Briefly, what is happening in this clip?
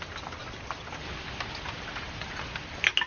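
Steady rain with low rolls of thunder.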